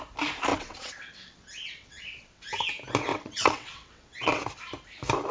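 Model airplane parts being slid into the slots of a foam board storage box: a string of short squeaks, scrapes and light rustles at irregular moments.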